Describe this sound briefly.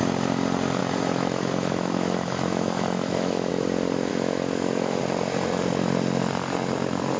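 Twin PT6A turboprop engines of a Beechcraft Super King Air 200 running on the ground, a steady propeller drone with several fixed tones, as the aircraft begins to taxi away.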